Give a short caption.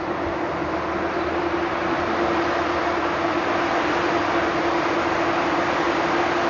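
Cupra e-Racer electric touring car driving.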